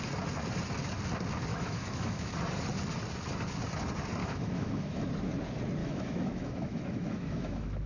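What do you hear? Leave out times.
New Idea corn picker on an International 686 tractor running: a dense, steady rattle of ear corn tumbling over the husking bed and elevator, over the tractor's engine.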